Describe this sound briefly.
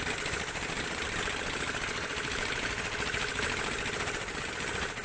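Fishing boat's open inboard engine running steadily close by as the boat travels.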